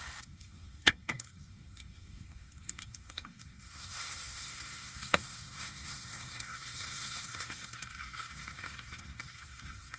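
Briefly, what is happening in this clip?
Food sizzling on a hot grill plate over a portable gas stove.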